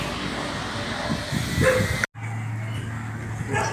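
A dog barking a few short times over steady background noise. The sound drops out for a moment just past halfway, and a low steady hum follows.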